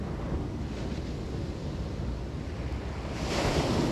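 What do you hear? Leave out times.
Ocean surf on the beach.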